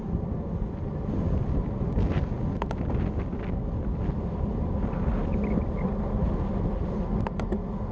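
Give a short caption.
Wind buffeting the microphone and tyre noise from a road bike descending fast on pavement, a steady loud rush with a low hum. Several short, sharp clicks are scattered through.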